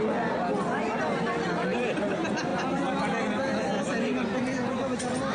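Many voices talking at once close around the microphone: a dense, steady crowd chatter with no single voice clear.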